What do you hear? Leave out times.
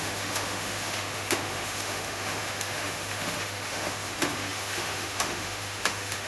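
Tortilla chips deep-frying in a commercial fryer.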